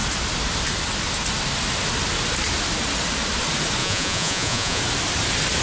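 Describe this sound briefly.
Steady rushing of a tall waterfall pouring off a cliff, growing slowly louder.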